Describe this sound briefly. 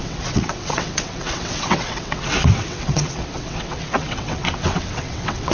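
Kittens' paws and claws scratching and tapping on a corrugated cardboard scratcher as they tussle: scattered soft clicks and scrapes.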